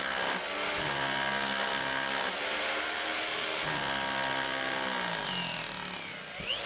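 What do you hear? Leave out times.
Electric drill on an overhead drill machine pole, its bit drilling a hole up into a concrete ceiling. The motor runs steadily, its pitch sagging and recovering several times as the bit bites.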